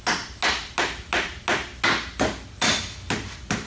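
A mallet striking the rear axle over and over, about three sharp knocks a second, driving the axle through the swing arm and the snow-bike track kit's mounts.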